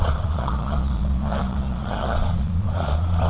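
Haiboxing Rampage electric RC truck driving across grass and dirt at a distance: faint, uneven motor and tyre noise that rises and falls, over a steady low hum.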